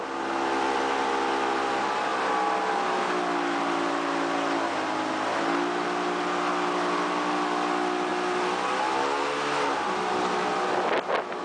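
Riverboat engine running under way upriver, its pitch dipping and climbing again with throttle changes and falling near the end. Wind rush on the microphone is heard at the very start and comes back near the end.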